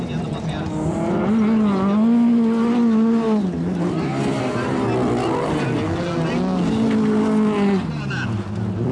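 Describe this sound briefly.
Bilcross race cars' engines revving hard, the pitch climbing, holding and dropping several times as the drivers accelerate and lift off.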